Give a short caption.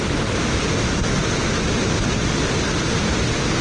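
Waterfall pouring over rock ledges into its plunge pool: a steady, loud rush of falling water.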